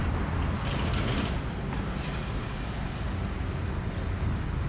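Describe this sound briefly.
Road traffic: cars running along the street beside the walkway.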